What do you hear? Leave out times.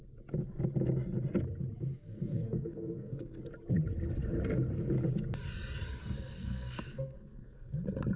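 A scuba diver's breathing heard underwater.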